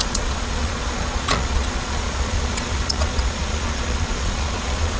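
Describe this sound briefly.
Small metal clicks and clinks, scattered and irregular, as a throttle cable and bracket are fitted by hand to a Holley carburetor's throttle linkage. A few low thuds of handling come through over a steady low hum.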